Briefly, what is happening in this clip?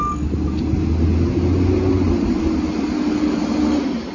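Autocar WXLL Labrie MSL garbage truck: the engine runs loud and steady.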